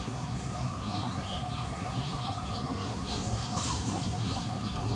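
Many short, high chirps and calls, with a faint pulsing call repeating about four times a second, over a steady low rumble of background noise.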